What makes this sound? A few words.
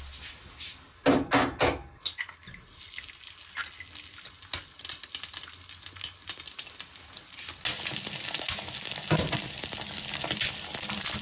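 frying egg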